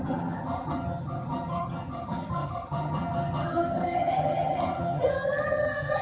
Yancheng, Kaohsiung - Community Activity Center